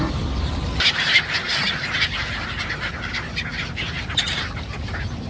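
A large flock of gulls calling over the river, many short overlapping cries. Before that, a low motor hum cuts off about half a second in.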